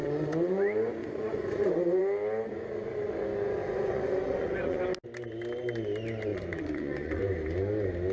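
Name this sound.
motorcycle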